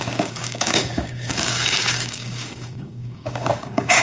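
Plastic shrink wrap crinkling as it is peeled off a cardboard trading-card box, with a sharp knock about a second in and another near the end as the box is handled.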